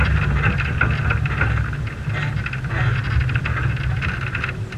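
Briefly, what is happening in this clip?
1998 Toyota 4Runner driving slowly over a rutted dirt track, heard from a camera on its hood. A low engine rumble and wind noise on the microphone, with scattered ticks, fade steadily as the truck slows nearly to a stop.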